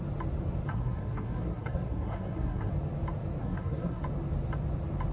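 Cab noise of a Kenworth T680 semi truck driving on the highway, a steady low engine and road rumble, with a sharp tick repeating evenly about twice a second.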